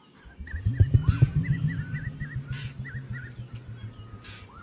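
Dusk ambience of the African bush: a steady high insect trill, a repeated wavy chirping call, and a low rapid pulsing underneath that comes in about half a second in and is loudest around a second in.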